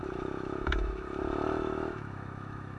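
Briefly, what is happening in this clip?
A 125cc pit bike's engine running while the bike rides over a rough dirt trail, with clattering and knocking from the bike over bumps and rocks.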